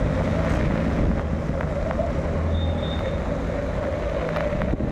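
Motor vehicles, scooters and auto-rickshaws, running as they drive through a flooded street, with a steady wash of water and a few short knocks.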